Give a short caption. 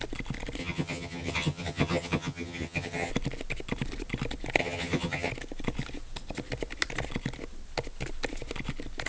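Steady, fast typing on a Gopolar GG86 mechanical keyboard with a polycarbonate plate, lubed and filmed silent Alpaca linear switches and OSA keycaps: a dense run of soft keystrokes, thinning briefly a couple of times.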